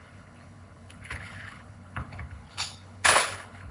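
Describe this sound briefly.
Scattered knocks and clunks as an old flour mill's electric motor and its rusty steel stand are handled and shifted on a workbench, about half a dozen separate impacts.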